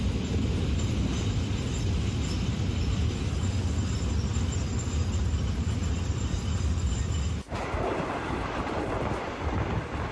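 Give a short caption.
Third-class passenger carriage of a moving train heard from inside: a steady running rumble with wheels clacking over the rail joints.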